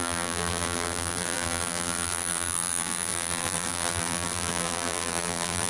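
Model train running on the track and passing close by: a rushing rattle of wheels on rail that swells to its loudest about two and a half seconds in, with a few light clicks as the wheels run over the rail joints and points.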